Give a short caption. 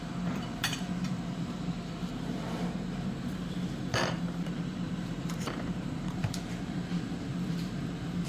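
A few sharp clicks and knocks of plastic cups, skewers and plates being handled on a wooden table.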